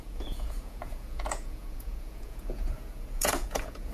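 Small clicks and taps of a precision screwdriver working screws into a laptop's plastic base, with a louder sharp click a little under three and a half seconds in. A steady low hum runs underneath.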